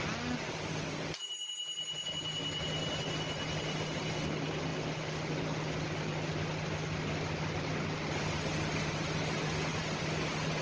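Heavy rain falling steadily, an even hiss, with a faint low hum under it. The sound briefly cuts out about one and a half seconds in.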